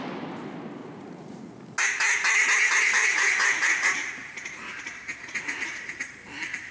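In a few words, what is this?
shotgun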